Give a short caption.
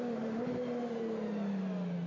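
Race car engine, not yet in sight, coming toward a hillclimb bend, its note falling steadily in pitch as the revs drop.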